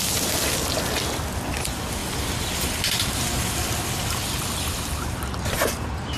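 Cooking sounds at a gas stove: a steady soft hiss with a few sharp clicks of kitchen utensils, about one and a half, two and a half and five and a half seconds in.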